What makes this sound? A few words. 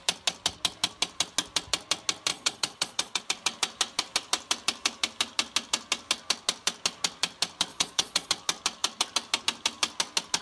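glass tapping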